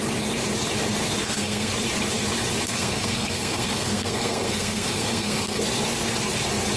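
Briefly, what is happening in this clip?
Leafy vegetable stems being peeled by hand, with a few sharp snaps as they break, over a steady rushing noise like running water.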